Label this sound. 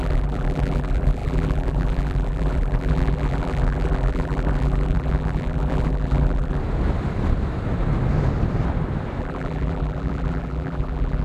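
wind noise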